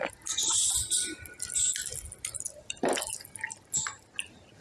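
Close-miked eating by hand: fingers squishing and gathering rice and smoked pork, then wet chewing and mouth smacks, with a few sharp clicks.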